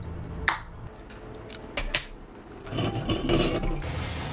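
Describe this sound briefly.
A can of Coca-Cola being handled, with a few sharp clicks and taps of the aluminium can.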